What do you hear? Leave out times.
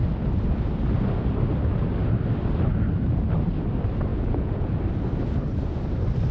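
Wind buffeting the microphone of a mountain bike's helmet or body camera on a fast downhill run, mixed with tyres rolling over a dirt trail strewn with dry leaves. The rushing noise is steady, with a few faint clicks.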